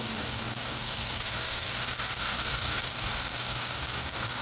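Eggs frying on a hot Blackstone steel griddle, with water squirted from a squeeze bottle hissing on the hot plate to steam them: a steady sizzle with faint scattered crackles.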